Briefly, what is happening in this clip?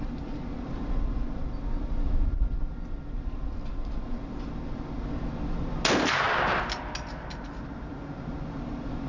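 A single shot from a CVA Optima V2 .50-caliber muzzleloader pistol loaded with 70 grains of Blackhorn 209.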